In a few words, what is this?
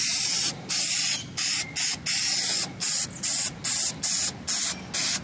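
spray paint can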